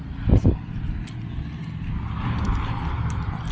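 A car passing along the street, its tyre noise swelling from about a second in and holding through the rest. Under it come the walker's footsteps on the concrete sidewalk, a couple of thuds just under half a second in.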